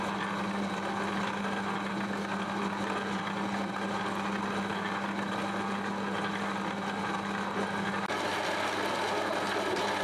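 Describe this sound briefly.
Electric spiral dough mixer running, its hook churning flour and dough in the metal bowl: a steady motor hum with a few light clicks.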